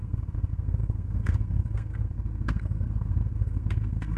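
Computer keyboard keys tapped: single clicks about one and a half seconds in, at two seconds and just before three seconds, then a quick run of four near the end, over a steady low hum.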